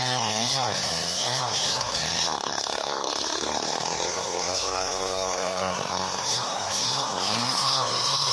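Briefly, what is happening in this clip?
Two-stroke chainsaw cutting into the base of a teak trunk, the engine at high revs with its pitch wavering rapidly up and down as the chain bites.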